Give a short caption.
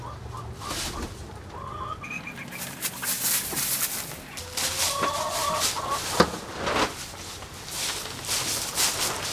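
Rhode Island hens clucking and calling in short scattered notes.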